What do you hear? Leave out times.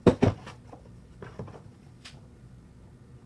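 Milwaukee cordless drill with a bit extension drilling holes through a template into corner blocks. It comes as about a dozen short runs of motor whine with quiet pauses between.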